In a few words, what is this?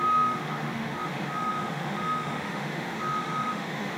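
backup alarm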